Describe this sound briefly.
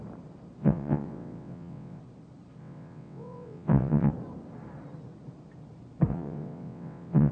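Aerial fireworks shells bursting, about nine bangs in all.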